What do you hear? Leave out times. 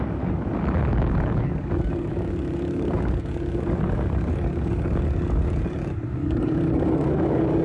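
Motorcycle engine running steadily under way on a climbing road, over a rush of wind and road noise.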